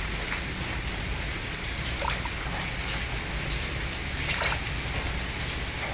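Steady hiss of rain, with small splashes and clicks from hands rubbing razor clams together in a basin of water; the sharpest splash comes about four and a half seconds in.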